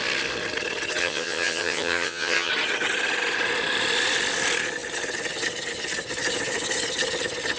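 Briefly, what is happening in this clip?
Chakri ground-spinner firework spinning and burning inside a pressure cooker.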